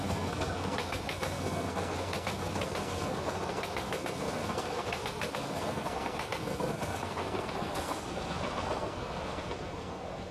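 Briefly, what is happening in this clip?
Diesel-hauled SNCF passenger train passing close.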